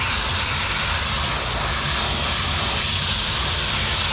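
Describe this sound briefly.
Steam cleaner lance hissing steadily as its low-pressure steam jet blasts moss off a cracked concrete otter garden ornament, with a low steady hum underneath.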